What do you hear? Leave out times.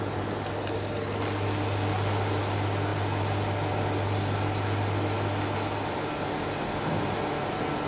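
Detachable chairlift terminal machinery running with a steady low hum and mechanical drone as chairs pass through the terminal.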